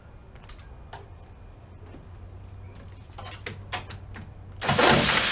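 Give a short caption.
Corded reciprocating saw: a few light clicks as it is handled.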